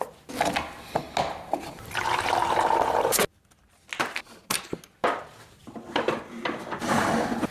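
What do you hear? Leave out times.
Workshop handling sounds in short bursts, broken by brief silences: wooden knocks and clicks as a plywood steam box is set up, a plug pushed into an extension cord, and the box's hinged plywood door opened to load thin oak strips.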